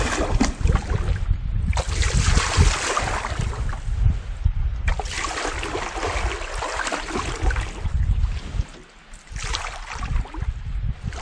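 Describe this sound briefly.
Canoe paddle strokes in calm water.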